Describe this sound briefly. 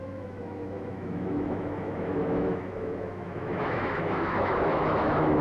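English Electric Canberra jet climbing away after take-off.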